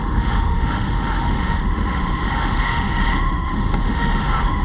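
WPL B36 6x6 RC truck's electric motor and gearbox whining steadily as it crawls over dry grass and mud, with a single sharp click about three and a half seconds in.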